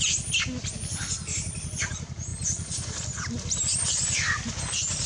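Macaque squealing again and again in short, high-pitched cries that sweep downward, loudest from about three and a half seconds in, over a steady low rumble.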